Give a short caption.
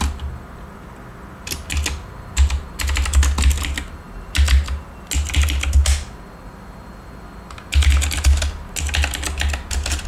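Typing on a computer keyboard: runs of quick keystrokes broken by short pauses, with a low thud under the key clicks.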